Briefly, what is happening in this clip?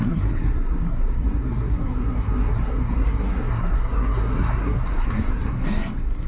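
Bus engine running steadily with road noise, heard from the driver's cab.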